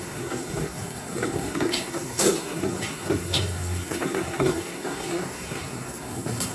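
A metal spoon stirring and turning fried rice in a black iron kadhai: soft scraping, with a few light clinks against the pan, the clearest about two seconds in.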